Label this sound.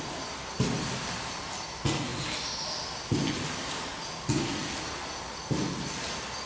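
footsteps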